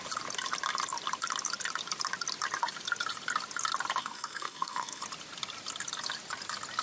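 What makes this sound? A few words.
spring water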